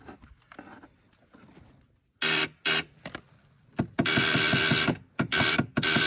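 A snowmobile's electric starter cranking the engine in short bursts: two quick bumps, then longer cranks of about a second each, with an even chugging of about seven beats a second under the starter's whine. The engine does not catch while the starter fault, traced to a chafed starter power wire, is being worked on.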